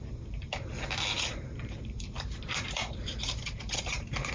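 Fingers working open a small, hard-to-open product box: faint scratching and short tearing scrapes with scattered clicks. The sharpest click comes just before the three-second mark.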